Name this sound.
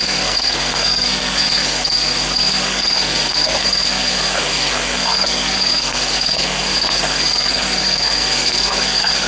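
insect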